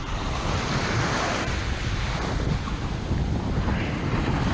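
Ocean surf breaking and washing up the beach, swelling twice, with wind buffeting the microphone.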